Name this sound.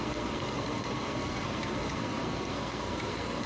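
ticking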